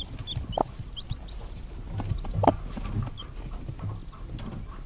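Icelandic hen giving a few short low clucks while her young chicks peep high and thin around her. The peeps come thick in the first second or so, then only now and then.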